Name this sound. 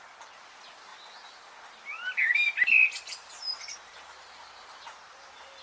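songbird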